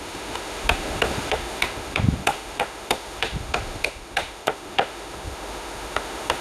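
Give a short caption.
Hatchet chopping a wet-wood spoon blank on a log chopping block.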